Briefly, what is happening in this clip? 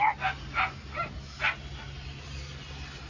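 Pug barking in clusters of quick, sharp barks with pauses between them.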